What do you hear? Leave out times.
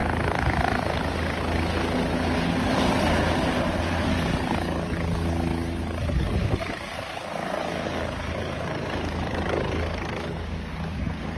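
Helicopter rotor and engine noise, loud and steady: one helicopter running on the pad and lifting off.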